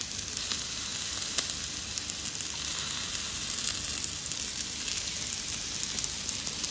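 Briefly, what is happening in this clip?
Lamb steak and vegetables sizzling on a small ridged cast-iron grill pan: a steady hiss with scattered little pops and crackles of fat.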